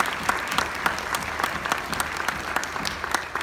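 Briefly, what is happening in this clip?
Congregation applauding.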